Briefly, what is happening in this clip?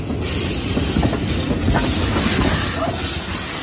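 Steam locomotive W11, an LB&SCR Terrier 0-6-0 tank engine, coming in close by: steam hissing and wheels clattering over the rails.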